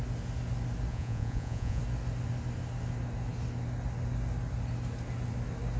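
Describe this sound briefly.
Steady low mechanical hum with a constant pitch and a low rumble beneath it.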